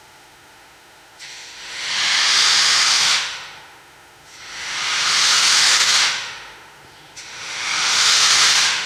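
Steam locomotive blowing off steam in three loud hissing blasts of about two seconds each, each swelling up and dying away, the last ending in a short extra puff.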